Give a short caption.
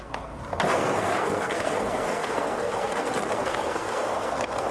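Skateboard wheels rolling on rough concrete.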